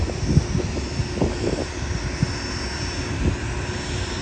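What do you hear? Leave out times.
The four Allison T56 turboprop engines of a Lockheed P-3C Orion in a flypast, a steady drone with a faint constant tone.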